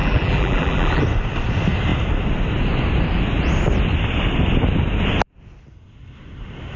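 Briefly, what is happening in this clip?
Loud, steady roar of big high-water whitewater rapids, heard from a kayak in the wave trains, with wind buffeting the microphone.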